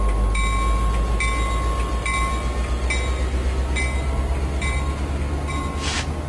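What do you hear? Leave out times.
Metro-North GP40FH-2 diesel locomotive idling.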